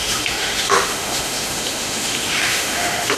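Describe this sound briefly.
Batter-coated pointed gourd (potol) fritters deep-frying in a wok of hot oil: a steady sizzle with small crackles, and a few sharp clicks.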